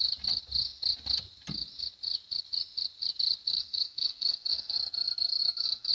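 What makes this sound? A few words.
insect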